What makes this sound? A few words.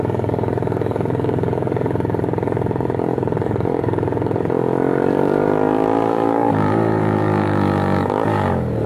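motorcycle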